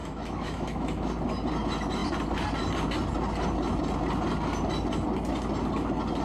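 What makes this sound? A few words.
machinery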